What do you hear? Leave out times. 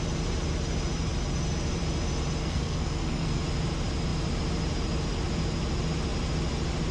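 Helicopter in flight: the engine and rotor run at a steady, loud level, with a thin high whine held constant over a deep throbbing noise.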